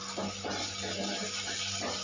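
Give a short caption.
Onions frying in oil in an aluminium pot, sizzling steadily, with a spoon scraping and knocking against the pot now and then as they are stirred.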